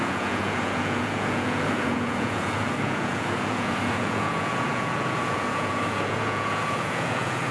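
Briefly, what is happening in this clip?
Peterson 1700D horizontal grinder running under load, grinding waste wood with a steady loud mechanical din over a low engine hum.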